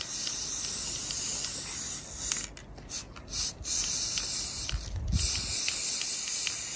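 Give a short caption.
Aerosol spray paint can hissing in long sprays, broken by short pauses.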